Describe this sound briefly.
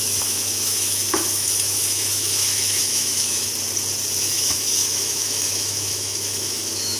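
Mashed eggplant and sardines sizzling in a nonstick frying pan.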